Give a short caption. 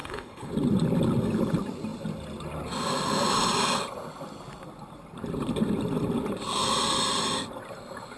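Scuba diver breathing through a regulator.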